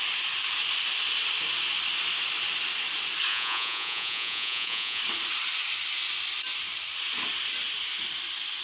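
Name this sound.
frying food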